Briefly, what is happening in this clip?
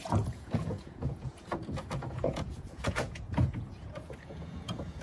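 Wooden oars knocking and clattering against a wooden boat's hull, thole pins and each other as a rowing crew lifts and handles them.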